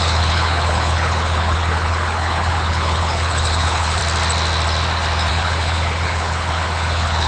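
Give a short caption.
John Deere 4010 tractor's six-cylinder engine working under load while pulling a chisel plow: a steady low drone that slowly fades as the tractor moves away.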